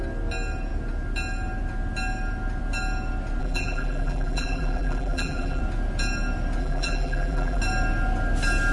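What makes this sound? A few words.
train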